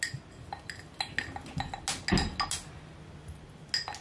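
Glassware clinking and knocking as it is handled: an irregular run of sharp clinks with a short ring, the loudest coming close together about two seconds in.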